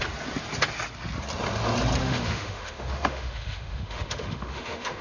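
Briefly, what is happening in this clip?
A Jeep's engine running at low speed as it crawls over rocks, rising and easing off a few times, with scattered sharp clicks and knocks.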